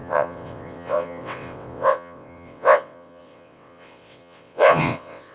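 A dog barking: single barks spaced about a second apart, then two louder barks close together near the end.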